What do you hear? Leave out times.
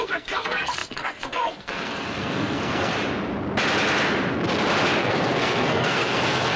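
Film battle sound of dynamite explosions and gunfire: a continuous heavy roar of blasts with rattling shots. The din changes abruptly several times.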